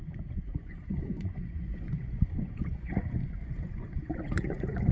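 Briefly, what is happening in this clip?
Muffled water sloshing and gurgling picked up by a camera held underwater.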